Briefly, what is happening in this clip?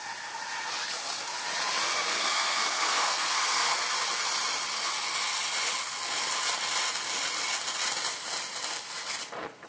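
DHC2000 oxy-acetylene torch with an overcutter attachment cutting through thin-wall chromoly tube.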